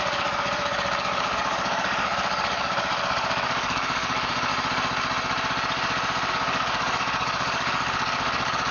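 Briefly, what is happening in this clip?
Harbor Freight Predator 212cc single-cylinder engine idling while belt-driving a converted RV2 air-conditioning compressor that pumps air into a small tank. It runs steadily.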